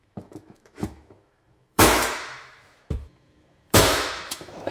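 Pneumatic nail gun firing twice, about two seconds apart, each shot a sharp crack with a short hiss of exhaust air as nails are driven into baseboard trim. Faint clicks of the tool being handled and repositioned come between the shots.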